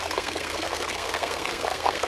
Lithuania, back fountain of Taujenai manor
Vilniaus apskritis, Lietuva, European Union